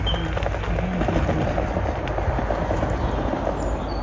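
O gauge live-steam model of a Southern Railway Schools class locomotive running, with a rapid, even patter of clicks over a steady hiss.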